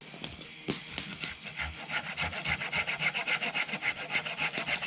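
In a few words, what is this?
hand saw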